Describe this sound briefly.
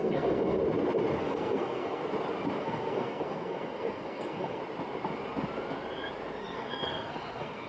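Railway station sound with a train arriving and running at the platform.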